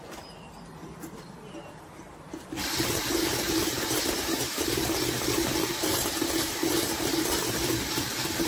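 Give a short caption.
Handheld electric mixer beating whipped cream and condensed milk in a glass bowl.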